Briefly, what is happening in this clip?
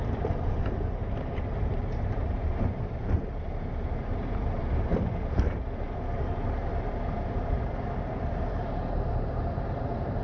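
Steady engine and tyre noise of a moving car heard from inside the cabin, with a few light clicks scattered through.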